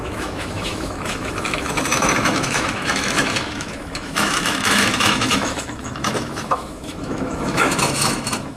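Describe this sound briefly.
Workshop handling noise as a wood lathe is moved and set up.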